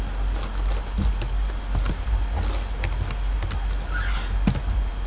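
Computer keyboard keys clicking at an irregular pace as a command is typed, with one sharper key press near the end.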